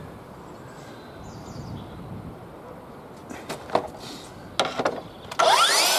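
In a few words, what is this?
track saw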